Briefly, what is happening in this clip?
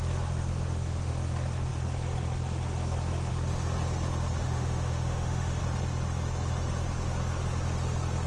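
Cessna 172 SP's four-cylinder Lycoming IO-360 engine and propeller running steadily at low idle just after start, heard from inside the cockpit as a constant low drone.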